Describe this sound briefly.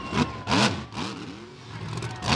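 Monster truck engine revving in short bursts.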